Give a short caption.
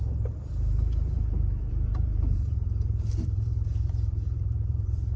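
Car engine running with a steady low rumble heard from inside the cabin.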